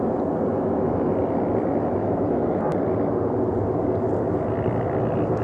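Embraer 190 jet airliner's two turbofan engines running as the aircraft rolls along the runway, a steady jet noise that grows slightly louder.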